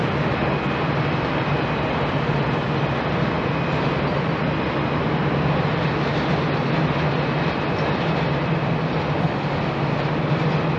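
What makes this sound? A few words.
jet engine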